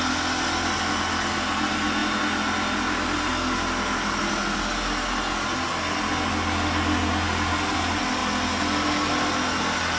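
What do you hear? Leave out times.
Electric machine polisher with a green foam pad running steadily on car paint, a constant motor whine over a low hum.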